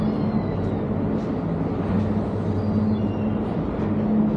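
City street traffic: a vehicle engine running with a steady low hum, with faint thin high squeals at times.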